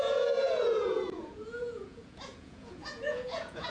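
A woman's singing voice holding a long final note that swells up in pitch and then falls away, ending about a second in. It is followed by quieter scattered claps and voices.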